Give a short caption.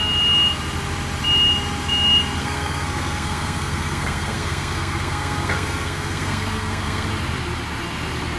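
Magni HTH 16.10 telehandler's diesel engine running steadily, its pitch shifting as the machine moves with a concrete block on its forks.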